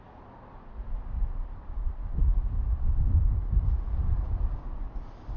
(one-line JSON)
{"title": "E Dale St, Colorado Springs, CO, USA - CCInnFrontEnterance28April2018", "date": "2018-04-26 14:55:00", "description": "Recorded at CC Inn Front Entrance at 2:55pm. Facing east. Recorded with a dead cat cover on a Zoom H1 recorder. Cars, footsteps, an airplane, and distant construction are all part of the soundscape.", "latitude": "38.85", "longitude": "-104.82", "altitude": "1843", "timezone": "America/Denver"}